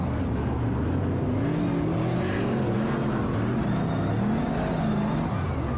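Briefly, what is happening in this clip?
Several BriSCA F1 stock cars' V8 engines racing together, their pitch rising and falling over and over as they accelerate and lift.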